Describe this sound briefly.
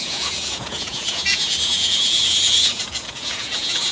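Little egret nestlings begging at the nest.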